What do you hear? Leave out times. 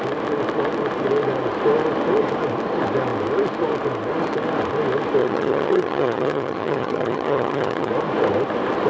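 Steady road and engine noise inside a car cruising at highway speed, with faint, indistinct radio talk underneath.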